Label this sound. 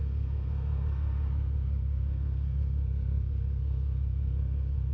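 car exhaust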